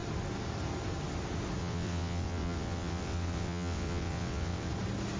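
Outboard engines of a 32 ft power boat running steadily under way: a constant low hum under a loud rush of wind and water against the hull.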